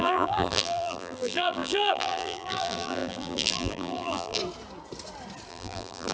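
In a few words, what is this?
airsoft gun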